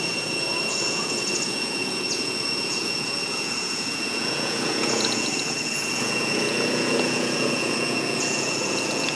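Steady high-pitched insect drone of the kind cicadas make, with a higher buzzing that starts and stops three times: about half a second in, around four and a half seconds in and near the end. Under it sits a steady low rumble of background noise.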